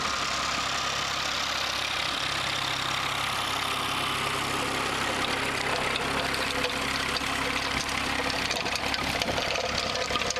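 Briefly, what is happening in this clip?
Massey Ferguson 135 tractor engine running steadily as it pulls and drives a Ferguson potato spinner lifting potatoes, the spinner's tines throwing soil.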